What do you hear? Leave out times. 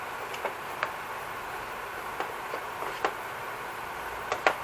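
Slotted spatula knocking and scraping against a frying pan while stirring a wet, saucy mixture: about a dozen light clicks at irregular intervals.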